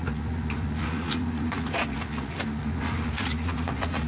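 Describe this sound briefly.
Light, irregular clicks and ticks of a hex driver turning aluminum screws out of the plastic battery tray on an RC buggy chassis, over a steady low hum.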